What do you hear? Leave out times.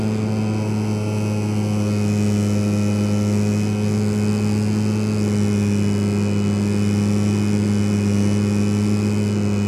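Brushless electric motor and propeller of an FMS 1500mm P-47 model plane, heard from the onboard camera as a steady humming drone.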